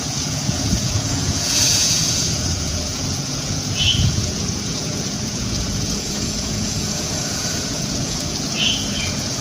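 Chicken drumsticks sizzling in shallow oil in an aluminium frying pan: a steady hiss that swells about one and a half seconds in, with a couple of small pops from the oil.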